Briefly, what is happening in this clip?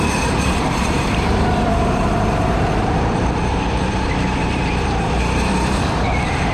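Go-kart engine running hard on a lap, its pitch climbing and dropping again and again as the kart speeds up and slows for the corners.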